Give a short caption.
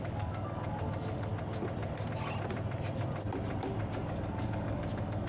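Sailing yacht's inboard diesel engine running steadily at low revs in reverse gear.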